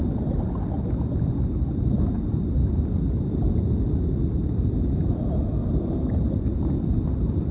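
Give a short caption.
Deep underwater ambience: a steady low rumble with bubbling and gurgling over it, and a faint high steady whine.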